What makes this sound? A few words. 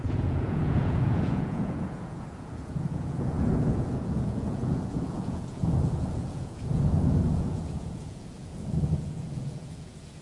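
thunderstorm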